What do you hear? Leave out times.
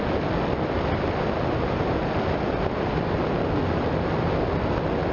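Offshore race boat running at speed, heard on board: wind, water and engine noise blended into one steady, loud rush with no distinct engine note.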